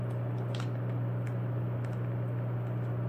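Steady low hum with a few faint, short clicks.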